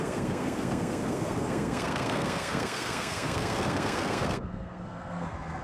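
Cars passing at speed down a runway, a Peugeot 205 GTI and then a turbocharged Suzuki Jimny, heard through a loud rush of wind on the microphone. The rush drops off sharply about four and a half seconds in, leaving a quieter hum.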